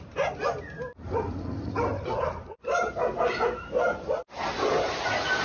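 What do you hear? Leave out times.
Several dogs barking, yipping and whining in short broken calls, heard in a few clips joined by abrupt cuts.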